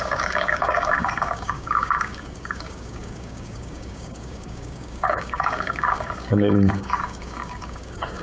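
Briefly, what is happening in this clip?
Water pouring from a stainless steel thermal coffee carafe into a ceramic mug.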